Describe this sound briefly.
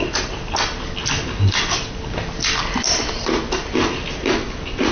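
Close-up eating sounds: fingers squelching and mixing rice and curry on a banana leaf, and mouth chewing, heard as scattered soft clicks and smacks.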